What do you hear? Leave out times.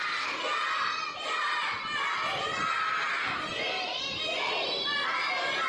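A class of children shouting and cheering together, many loud overlapping voices, with a boy at the front shouting along.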